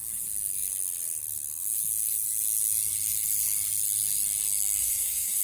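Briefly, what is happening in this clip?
Mountain bike rear freehub ratcheting, its pawls clicking so fast that they blur into a steady, high buzz.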